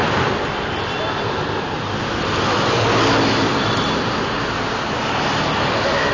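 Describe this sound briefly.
Street traffic noise: a steady wash of passing motor vehicles that starts suddenly and holds throughout.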